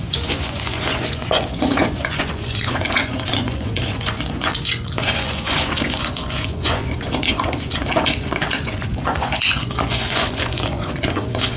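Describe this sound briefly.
Close-miked eating of a large choux cream puff: bites into the crisp pastry shell and soft, wet chewing of the cream filling.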